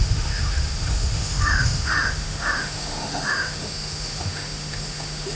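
Four short calls from a bird, about half a second apart, over a low background rumble.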